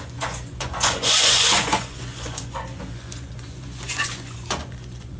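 Scattered light rustles and small knocks, with one louder rustle about a second in, over a steady low hum.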